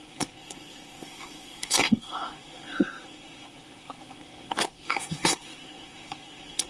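Clear acrylic stamp block set down and pressed onto scrap paper on a craft desk: a few light clicks and knocks, the strongest about one and a half and four and a half seconds in.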